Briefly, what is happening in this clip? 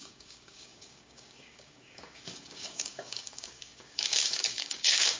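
Topps Gypsy Queen trading card pack wrapper crinkling and tearing open.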